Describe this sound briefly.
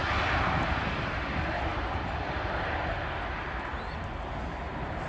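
Boeing 757 jet engines (Rolls-Royce RB211s) at take-off power as the airliner rolls, lifts off and climbs away. A high fan whine slides down in pitch as it passes.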